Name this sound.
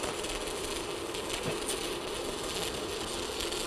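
welder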